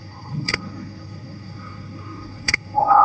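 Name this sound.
computer mouse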